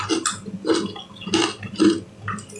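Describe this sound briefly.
A person chewing food close to the microphone.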